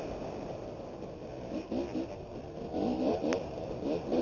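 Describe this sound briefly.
Dirt bike engine heard close up from on the bike, revving up and easing off over and over as it is ridden hard, its pitch rising and falling.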